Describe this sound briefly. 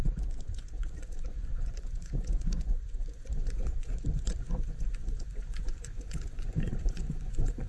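Underwater sound through a camera housing.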